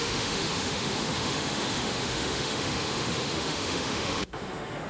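Loud, steady rushing roar of a storm: wind and heavy surf pounding a seafront. About four and a half seconds in it cuts off abruptly and gives way to a duller rush of fast-flowing floodwater.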